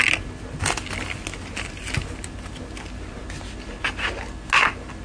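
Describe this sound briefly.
A small plastic toy jar being handled and twisted open, giving a few separate sharp clicks and snaps.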